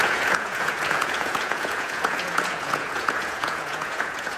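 Audience applauding, many hands clapping, fading away gradually toward the end.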